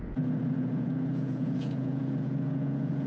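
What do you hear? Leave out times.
Car engine and road noise heard inside the cabin while driving slowly.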